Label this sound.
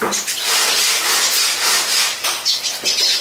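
sparrow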